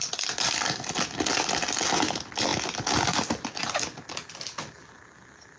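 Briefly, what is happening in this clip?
Foil wrapper of a Topps baseball card hobby pack being torn open and crinkled by hand.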